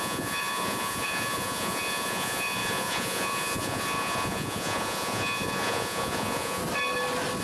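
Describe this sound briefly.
Inside the cab of a 1909 steam locomotive moving slowly.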